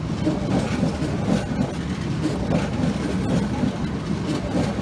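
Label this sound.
freight train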